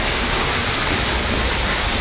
Botanischer Garten, Philosophenweg, Oldenburg - tropical house
short walk within the small tropical house of the Botanischer Garten, Oldenburg.
(Sony PCM D50, OKM2)